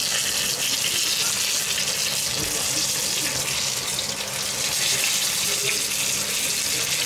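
Breaded schnitzels frying in clarified butter in a cast-iron pan: a steady sizzle.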